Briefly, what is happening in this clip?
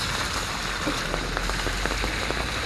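Moderate rain pattering on an umbrella held over the camera and on the wet pavement, a steady hiss with many small drop ticks.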